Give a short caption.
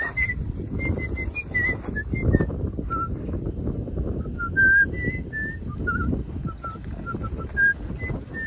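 A person whistling a slow tune of short held notes that step up and down, over a low rumble of wind noise.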